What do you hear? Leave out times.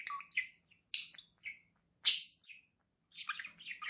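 Budgerigars chattering: a busy, irregular warble of soft chirps, with sharp, loud chirps and clicks scattered through it.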